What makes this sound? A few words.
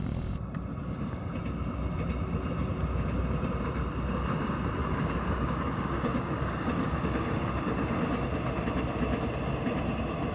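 train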